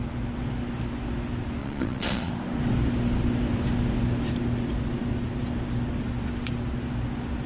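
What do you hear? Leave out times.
Scattered light metal clicks and taps as the parts of a power steering control valve are unscrewed and worked loose by hand, over a steady low hum.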